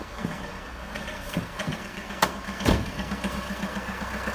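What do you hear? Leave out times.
Renault Master's 2.2 four-cylinder diesel (G9T722) idling with an even diesel clatter.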